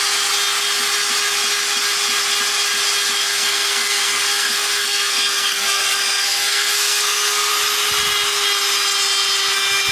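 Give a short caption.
A few sharp chisel taps on wood.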